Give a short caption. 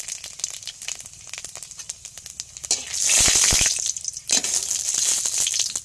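Panch phoron spices and dried red chillies crackling in hot oil in an iron kadai.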